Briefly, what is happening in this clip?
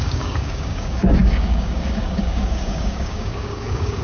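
Chicken and drumstick curry simmering in a clay pot, a steady bubbling and hissing of the thick gravy.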